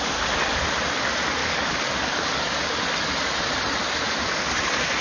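Small brook spilling over little cascades: a steady rush of running water.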